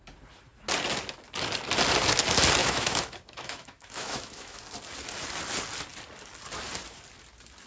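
Clear plastic packaging bag crinkling and rustling as folded clothes are unwrapped from it, loudest from about a half to three and a half seconds in, then softer.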